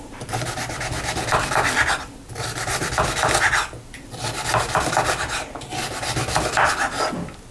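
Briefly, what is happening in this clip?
Kitchen knife chopping carrots on a wooden cutting board, the blade knocking on the board in irregular strokes.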